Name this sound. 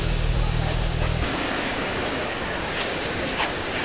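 car engine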